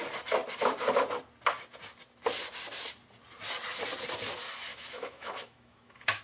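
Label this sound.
handling noise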